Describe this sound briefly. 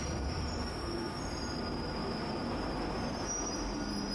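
London Underground tube train coming out of the tunnel into the platform and braking to a stop, a dense rumble from wheels and motors.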